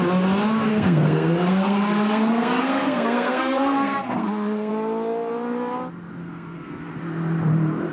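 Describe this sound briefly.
Rally-prepared hatchback race cars accelerating hard, engines revving up through the gears with the pitch rising and dropping back at each upshift. It comes as several separate passes cut together, some stretches held at a steady high rev.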